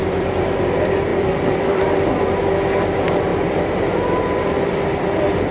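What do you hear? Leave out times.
Inside a moving bus: steady engine and road noise with a whine that drifts slowly up and down in pitch as the bus keeps speed.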